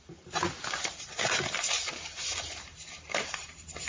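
A small cardboard product box being handled: a few quiet scrapes and rustles of paperboard, with three short sharp clicks about half a second, one and a half seconds and three seconds in.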